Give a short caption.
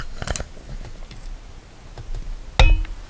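Spoon clinking against a glass mixing bowl as sticky cookie dough is scooped out and set onto a parchment-lined baking tray.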